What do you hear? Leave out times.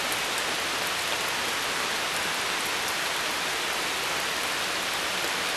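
Steady, heavy rain from a thunderstorm, an even hiss with a few sharp ticks now and then.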